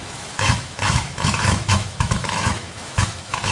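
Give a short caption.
Electrical arc from a short-circuiting power line on a utility pole, crackling and buzzing in loud, irregular surges.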